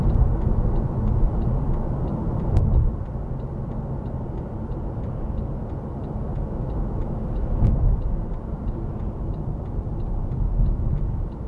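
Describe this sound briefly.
Mercedes-Benz W212 E-Class driving at speed, heard from inside the cabin: a steady low road and engine rumble that swells and eases now and then.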